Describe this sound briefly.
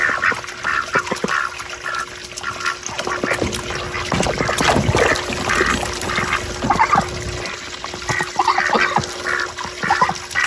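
Domestic ducks quacking, with many short calls repeated throughout, over a steady low hum.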